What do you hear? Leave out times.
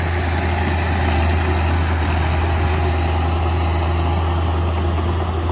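Heavy diesel earthmoving machinery running with a steady low drone.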